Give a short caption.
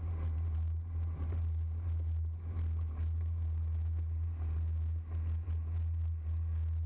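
Motorboat running at speed across open water: a loud, steady low drone, with frequent light knocks as the hull meets small waves.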